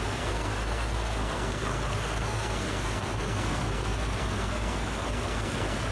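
Motorboat running at speed: a steady low rumble of its engine mixed with the rush of water churning in its wake.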